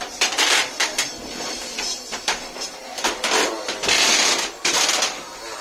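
A run of irregular light clicks and rustles, with a longer rustling noise between about three and a half and five seconds in.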